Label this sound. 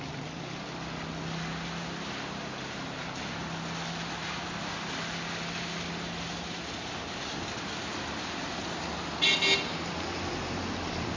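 train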